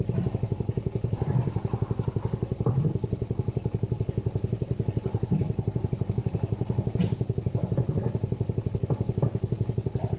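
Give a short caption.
Knife chopping fresh coriander and parsley finely on a cutting board.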